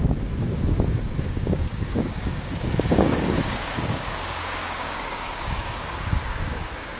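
Wind buffeting the phone's microphone, a low rumble with some knocks. About four seconds in, a broad hiss rises.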